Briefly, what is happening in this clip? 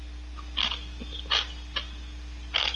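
A person chewing a mouthful of shaved ice.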